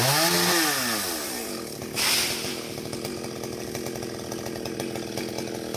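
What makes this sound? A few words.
chainsaw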